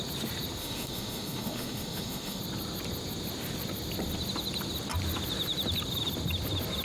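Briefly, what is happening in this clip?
Night insects chirping steadily.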